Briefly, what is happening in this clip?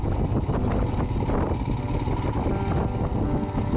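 Motorcycle on the move, its engine running under a steady rush of wind buffeting the microphone.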